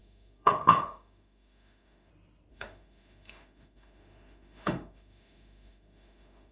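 Raw steaks handled on a bamboo cutting board: two sharp knocks close together about half a second in, then softer taps, and another knock about four and a half seconds in.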